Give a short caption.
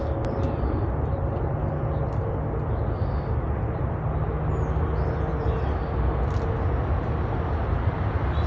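Steady low outdoor background rumble, like distant traffic, with a few faint high chirps.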